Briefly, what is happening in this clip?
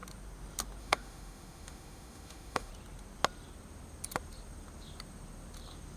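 Utility knife blade cutting into a wooden walking stick: scattered sharp clicks at irregular intervals, about a dozen in all, as the blade bites and slivers of wood snap off, over a low steady hum.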